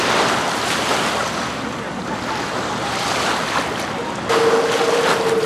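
Wind on the microphone over choppy water. About two-thirds through, a cut brings a louder steady hum of a boat's outboard motor running, with wind and water noise beneath it.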